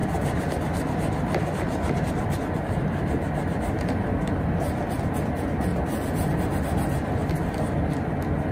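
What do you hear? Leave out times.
Cloth wrapped over the fingers rubbing the suede upper of a shoe, a steady soft scrubbing with no clear pauses, as the suede is cleaned.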